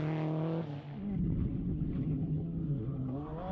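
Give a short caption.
Turbocharged four-cylinder rally cars at full throttle on a stage, one after another. The revs climb, hold and drop again through quick gear changes, with sudden cuts between cars.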